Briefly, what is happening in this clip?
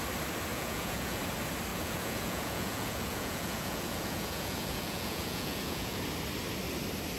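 A woodland stream rushing over rocky cascades and small waterfalls, a loud, steady rush of water.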